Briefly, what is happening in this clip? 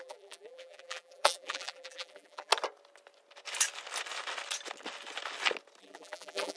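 Plastic trash bags of construction waste crinkling and rustling as they are handled and tossed into a dump trailer, with scattered sharp knocks and clatter of debris. A faint steady hum runs underneath.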